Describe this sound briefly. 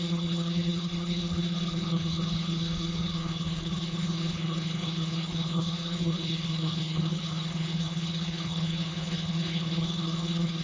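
Electric motors and propellers of a 3DR quadcopter, heard from a camera on the craft itself: a loud, steady propeller hum.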